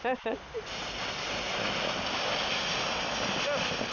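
A laugh and a couple of words, then a steady rushing hiss of a plastic sled sliding down packed snow that grows a little louder as it comes near.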